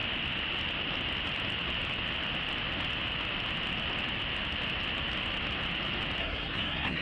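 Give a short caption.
Steady, unbroken rush of fast-flowing water, loud and even throughout.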